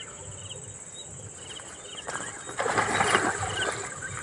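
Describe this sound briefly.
Outdoor pond-side ambience.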